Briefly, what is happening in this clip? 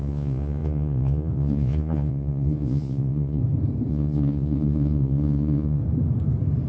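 A car's engine and road rumble heard from inside the cabin while driving.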